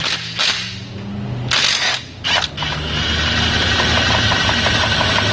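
A few tool knocks, then about three seconds in a power ratchet starts running, a steady hiss with fast, even clicking as it spins a bolt out.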